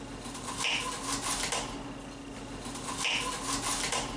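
A kitchen knife cutting broccoli on a cutting board: two sharp knocks of the blade on the board, about two and a half seconds apart, each followed by a few lighter taps.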